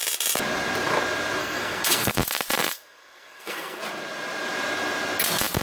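MIG welding arc on steel crackling in short bursts: one ending about half a second in, another a little before halfway, a third near the end.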